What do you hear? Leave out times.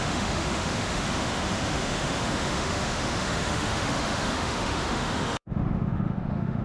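Canal water rushing through the open gates of a cross regulator, a steady loud roar of churning white water.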